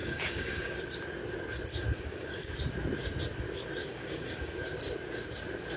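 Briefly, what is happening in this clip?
Grooming shears snipping through a standard poodle's curly coat.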